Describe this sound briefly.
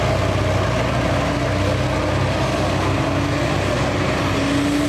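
Turbocharged diesel engine of an International 966 pulling tractor running hard under full load during a pull.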